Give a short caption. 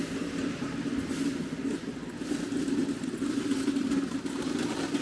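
Steady low rumble of a running motor, with a constant hum underneath.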